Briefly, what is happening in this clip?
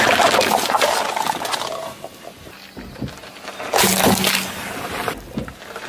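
Car tyre rolling over and crushing objects.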